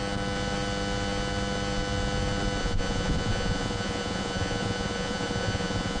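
Steady electrical hum made of many steady tones stacked from low to high, with a brief low bump about two and a half seconds in.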